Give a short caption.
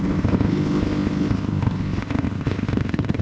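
Onboard sound of a Yamaha YZ250F four-stroke single-cylinder motocross bike ridden hard on a dirt track.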